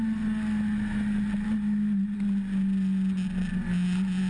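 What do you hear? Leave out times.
1988 Suzuki GSX-R750J inline-four engine heard from onboard, its revs rising and falling again and again as the throttle is opened and closed, with wind noise over the microphone.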